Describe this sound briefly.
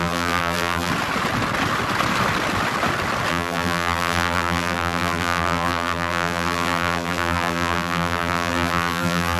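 Steady rush of wind and road noise from a car driving at highway speed, heard from inside the moving car.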